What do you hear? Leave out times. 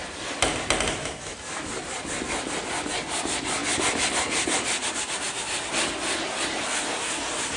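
A board eraser rubbed back and forth across a classroom board, wiping off written working in continuous scrubbing strokes.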